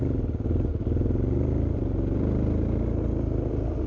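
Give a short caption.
Near-quiet with a few clicks and knocks.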